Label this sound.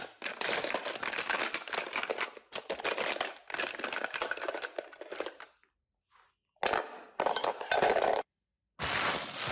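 plastic toys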